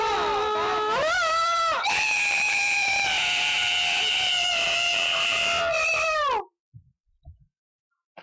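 Children screeching like an animal, two voices at once at first with pitches sliding down, then one long, high held screech that cuts off suddenly after about six and a half seconds. Very loud.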